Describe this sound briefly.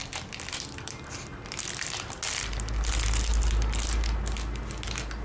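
Plastic candy wrapper crinkling and crackling as it is torn and pulled open by hand close to the microphone.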